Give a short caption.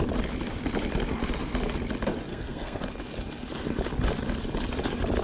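Mountain bike rolling along a leaf-covered dirt trail: tyres crunching and rustling through dry fallen leaves, with many small clicks and rattles from the bike and a low rumble of wind on the microphone.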